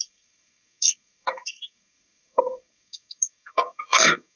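Garlic cloves being handled on a cutting board: scattered soft taps and clicks, then two louder knocks near the end.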